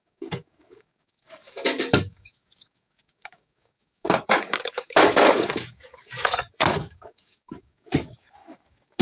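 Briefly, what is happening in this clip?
Broken rock chunks clattering and knocking against each other as they are loaded into wheelbarrows.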